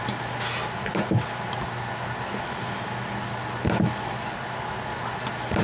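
Computer mouse clicks: a few sharp, separate clicks, some in quick pairs, spaced a second or two apart, as text is selected and copied.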